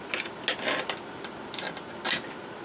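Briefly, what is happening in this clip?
A few sharp clicks and small knocks from the charger's wet circuit board and the pliers being handled over a plastic tub of salt water.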